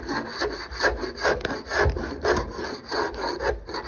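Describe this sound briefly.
Long-handled scraper rasping over the steel hull plating of a narrowboat in quick, repeated strokes, taking old bitumen blacking off down to bare steel.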